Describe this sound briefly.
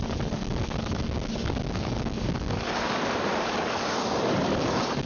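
Snowmobile engine running at a steady note, with wind buffeting the microphone.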